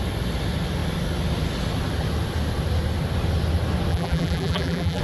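Freight train boxcars and a covered hopper rolling past, a steady low rumble of steel wheels on rail, with one short click about four and a half seconds in.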